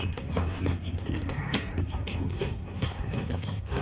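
Close-miked chewing and lip-smacking of a mouthful of food, with irregular wet clicks.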